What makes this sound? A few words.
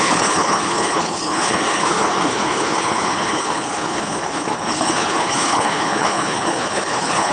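blowtorch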